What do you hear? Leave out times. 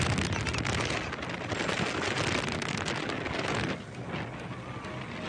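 Wind buffeting the microphone of a phone held out from a moving motorcycle, over the bike's running and road noise.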